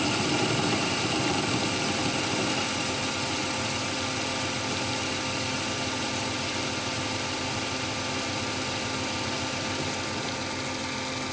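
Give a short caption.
Chinese mini lathe running, turning a long taper in mild steel while a small DC motor drives the compound slide to feed the tool.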